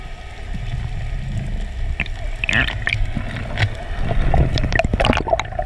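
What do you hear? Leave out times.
Underwater water sounds from a diving camera: gurgling, bubbling and sloshing, broken by scattered sharp clicks and knocks.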